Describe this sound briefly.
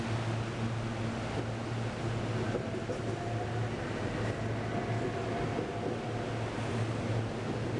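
SEPTA Regional Rail electric multiple-unit train pulling out past the platform: a steady low electric hum over the rumble of wheels on rail as the cars go by.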